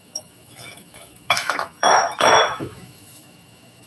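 A glass mixing bowl and other kitchenware being set down and moved on a kitchen counter: a light tap, then three sharp clinks close together about halfway through, each ringing briefly.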